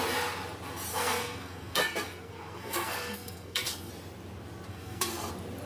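Potato pieces tipped into a metal kadhai of hot oil, then a slotted metal spatula stirring and scraping them, knocking against the pan with sharp clinks about once a second.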